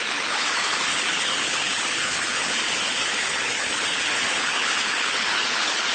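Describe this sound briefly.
Pressure washer spraying water onto pavers: a steady, loud hiss of the jet on the stones, its tone shifting slowly as the spray moves.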